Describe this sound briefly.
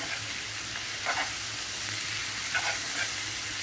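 Prawns frying in oil with a steady sizzle in a metal pot, while a metal spoon stirs them and now and then scrapes and clinks against the pan.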